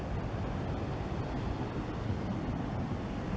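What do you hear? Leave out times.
Steady rush of river water running over rapids.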